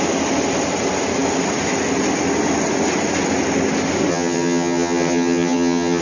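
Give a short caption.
CSJ-B rubber coarse crusher running, a loud, steady mechanical din with a constant high hiss over it.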